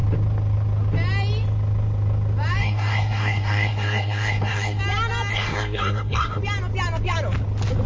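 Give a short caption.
An Iveco-based motorhome's engine running with a steady low drone as the vehicle crawls down a rough gravel track. Repeated high, wavering sounds come and go over it in short clusters.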